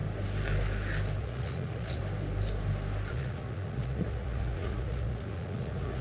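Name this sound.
hum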